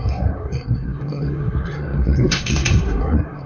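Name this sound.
airsoft revolver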